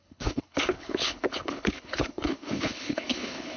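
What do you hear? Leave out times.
Cardboard scraping and crackling with many small sharp clicks as a cat moves against the inside of a box.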